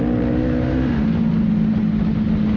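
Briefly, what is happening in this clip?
Honda CRF250R motocross bike's single-cylinder four-stroke engine at race pace.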